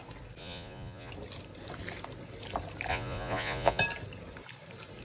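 Paprika being shaken from a spice container onto raw chicken pieces in a glass bowl, with light scattered ticks. About four seconds in come two sharp clinks against the glass bowl, the second one ringing briefly.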